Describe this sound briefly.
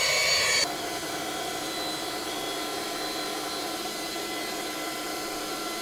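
A small electric motor whirring steadily at a high pitch.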